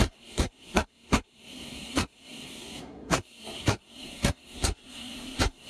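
Cold welding machine firing pulse after pulse from its tungsten needle as filler wire is fed into a hole in sheet metal: a sharp snap with each pulse, about eleven in all at uneven intervals of a third of a second to a second, over a steady electrical hum.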